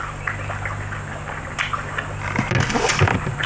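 Close-mic eating sounds: soft chewing of spaghetti with small mouth clicks over a steady low hum. Louder rustles and knocks come about two and a half seconds in and again near the end, as the fingers pick raw kenikir leaves from the plate.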